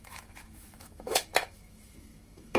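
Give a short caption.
Small metal clicks from a Soviet Leica-copy rangefinder camera as its baseplate lock is turned and the bottom plate is worked loose.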